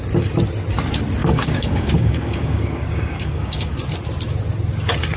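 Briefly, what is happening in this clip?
Squid-roe cakes frying in hot oil in a steel wok: scattered sharp pops and crackles of the oil, with a metal spatula knocking in the pan now and then.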